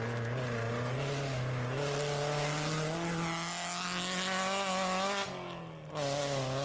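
Rally car engine pulling hard on a gravel stage, its note climbing steadily, with gravel spraying from the tyres. About five and a half seconds in the note drops off briefly, then picks up again.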